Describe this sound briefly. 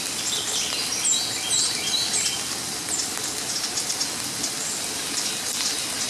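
Small songbirds calling in the trees, short high chirps coming in quick runs of three or four several times, over a steady outdoor hiss.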